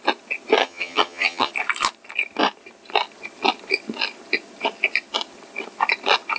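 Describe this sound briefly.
Close-up chewing and biting of crispy fried chicken, its battered crust crunching in many sharp crackles.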